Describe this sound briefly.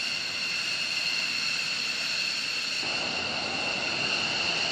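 F-15 Eagle fighter jets' turbofan engines running at ground idle with a steady high-pitched whine over a rushing hiss.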